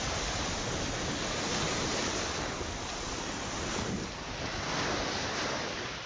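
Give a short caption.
Low surf breaking and washing up a sandy shore.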